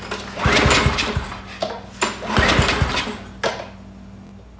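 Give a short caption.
Briggs & Stratton Quantum single-cylinder mower engine pulled over repeatedly on its recoil starter, the cranking coming in bursts with pauses between runs of pulls. It fails to start and only sputters a little: a no-start despite spark and good compression, with the timing in doubt.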